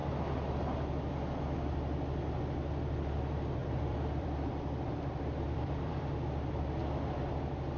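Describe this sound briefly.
Inside a semi-truck's cab at highway speed: the diesel engine drones steadily under road and wind noise.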